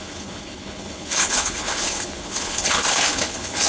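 A plastic bag of loose model coal ballast being handled, crinkling with the small granules rattling inside. It comes as several short bursts, starting about a second in.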